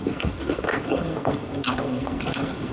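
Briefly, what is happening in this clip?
A person chewing a mouthful of burrito with the lips closed.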